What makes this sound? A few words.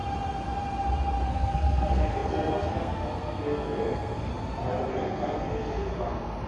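electric train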